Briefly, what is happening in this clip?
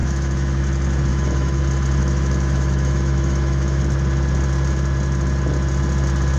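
Skid steer engine running steadily at a constant speed.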